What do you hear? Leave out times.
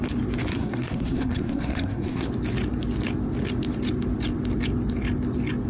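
Cat biting and chewing a crisp romaine lettuce leaf.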